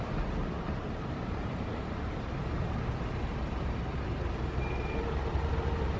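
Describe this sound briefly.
Cars driving over a railway level crossing.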